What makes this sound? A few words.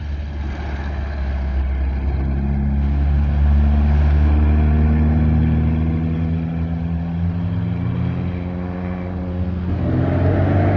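racing car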